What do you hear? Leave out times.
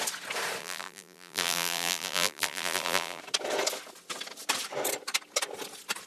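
Paper and plastic-film wrapping crinkling and tearing as it is cut and pulled off a plastic storage tote, in irregular bursts with scraping sounds.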